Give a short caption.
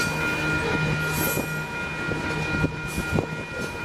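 Coal train cars rolling past on steel rails: a steady rumble with irregular clicking and clattering of wheels over rail joints. Steady high ringing tones run underneath throughout, from the grade crossing's warning bell.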